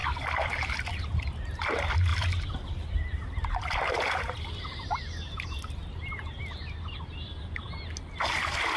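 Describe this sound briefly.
Shallow pond water splashing and sloshing as a fishing line is hauled and jerked through it, in spells.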